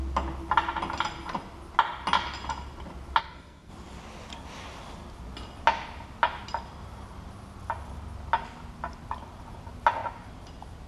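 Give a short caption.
Steel wrenches clinking and clicking against a hydraulic hose fitting as a 90-degree adapter is loosened.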